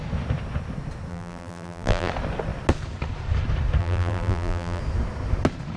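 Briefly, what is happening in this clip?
Distant fireworks going off.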